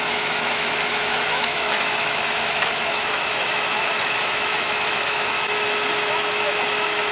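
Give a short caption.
Fire engines' engines and pumps running steadily, with scattered sharp clicks and indistinct voices over them.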